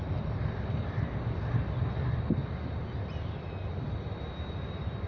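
Low, steady rumble of an AGE-30 diesel-electric locomotive still far off as it approaches, with a single sharp click about two seconds in.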